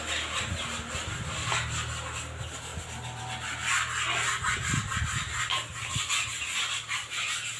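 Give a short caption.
Cement flower pots being scraped and rubbed clean by hand with a metal scraper, a run of irregular gritty scraping strokes.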